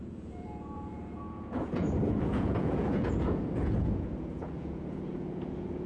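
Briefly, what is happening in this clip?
Tokyu 8500 series commuter train slowing down, heard from inside the car: the traction motors whine steadily downward in pitch under braking while the running noise fades as the train comes to a stop.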